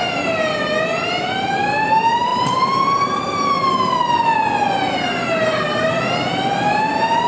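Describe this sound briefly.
Emergency vehicle siren sounding a slow wail.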